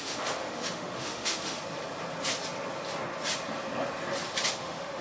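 Machete strokes slashing through dry weeds and brush: short swishing cuts, about one a second with a few in quick pairs, over a steady hiss.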